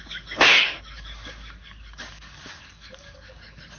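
One loud open-hand slap, a short smack of noise lasting a fraction of a second, just over half a second in; after it only low background noise.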